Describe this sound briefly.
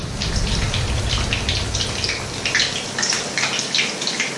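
Fritters frying in hot oil in a frying pan: a steady sizzle with dense crackling and spitting, with small clicks of metal utensils.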